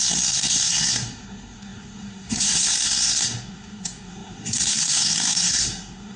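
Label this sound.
arc welder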